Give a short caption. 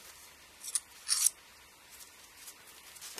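Thin steel plates being handled on a workbench: scattered light metal clicks and taps, with short scraping and rubbing as the pieces are fitted together, marked and set down.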